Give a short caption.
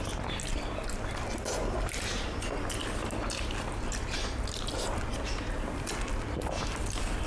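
A person chewing and eating rice and curry close to the microphone, with irregular wet smacks and mouth clicks.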